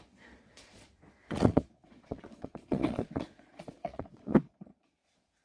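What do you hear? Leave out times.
Handling noise as a camera is carried and set down in a small tiled room: irregular bumps, rustles and knocks.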